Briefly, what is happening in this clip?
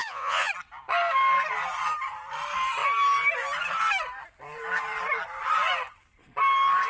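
A flock of domestic geese honking loudly, many calls overlapping.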